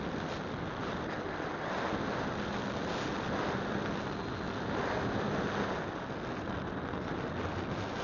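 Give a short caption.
Radio-controlled model airplane in flight, heard from its onboard camera: steady wind rush over the microphone with the hum of the propeller and motor underneath, and brief gusts of hiss now and then.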